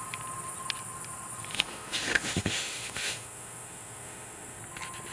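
Outdoor ambience with a steady high insect drone and a few faint clicks, broken about halfway through by a second or so of louder rustling, scuffing noise.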